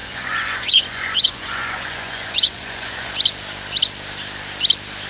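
A small bird calling repeatedly, a faint series of short, high chirps about once or twice a second, over quiet outdoor background.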